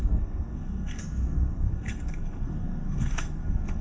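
A juvenile crow pecks at food in a metal feeder bowl: a few sharp, irregular clicks and cracks of its bill striking the bowl and crunching seeds and kibble. A low steady rumble runs underneath.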